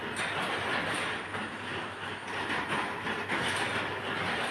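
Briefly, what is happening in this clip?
25 kW induction forging machine running under load: a steady low electrical hum with a loud, uneven clattering noise over it.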